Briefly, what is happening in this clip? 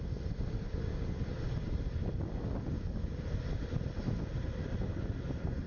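Eurocopter EC135 rescue helicopter running up on the ground.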